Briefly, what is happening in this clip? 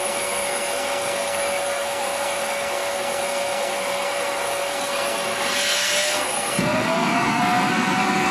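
Rowenta Compact Power Cyclonic vacuum cleaner switched on, spinning up quickly to a steady motor whine.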